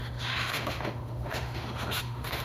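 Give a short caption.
A page of a picture book being turned: soft paper rustling and a few light clicks, over a faint steady low hum.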